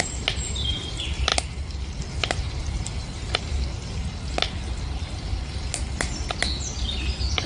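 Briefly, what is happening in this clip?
Kitchen knife dicing raw turkey on a cutting surface.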